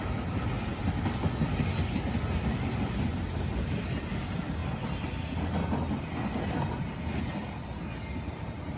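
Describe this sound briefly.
Double-stack intermodal cars of a long Norfolk Southern freight train rolling past: a steady rumble and rattle of steel wheels on the rails.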